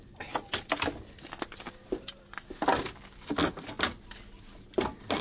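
Irregular metallic clicks and knocks of a battery terminal clamp and hand tools being handled and fitted on a tractor battery's terminals.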